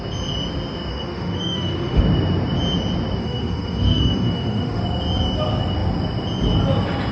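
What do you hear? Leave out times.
Overhead bridge crane travelling along its runway rails with a suspended steel coil: a steady rumble of the wheels and drive, with a constant high tone over it.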